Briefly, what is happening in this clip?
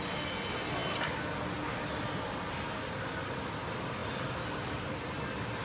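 Steady din of a woodworking production line, with a CNC jigsaw, sanding machines and conveyors running.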